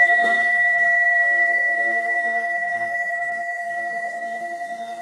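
A struck singing bowl ringing out and slowly fading, a low and a higher tone held together with a slight pulsing wobble.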